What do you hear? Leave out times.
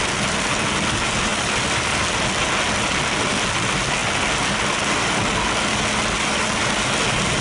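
Torrential rain beating on a car's roof and windscreen, heard from inside the car as a loud, steady, dense hiss. The car's engine runs faintly beneath it.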